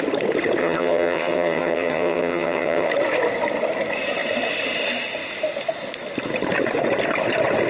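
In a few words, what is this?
scuba regulator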